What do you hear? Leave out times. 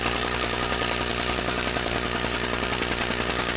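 An engine running steadily with a fast, even pulse, starting abruptly.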